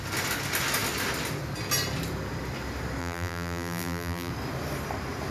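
Chain block chains rattling and clinking, with a sharper metal clank about one and a half seconds in, as a car engine hangs from the hoist during removal.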